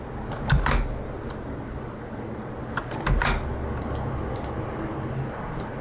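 Scattered clicks of a computer mouse and keyboard, with a louder close pair of clicks about half a second in and another loud click a little past halfway.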